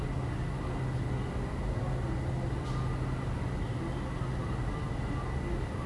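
Boat engine droning steadily with a low hum and a thin high whine, heard from on board.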